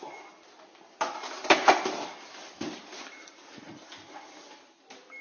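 Plastic rear panel inside a Samsung RSH1 fridge compartment being pulled away from the cooler: irregular plastic clattering and scraping with a few sharp knocks, loudest about one and a half seconds in.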